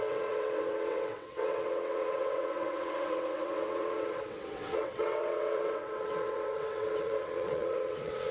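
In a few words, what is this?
steam whistle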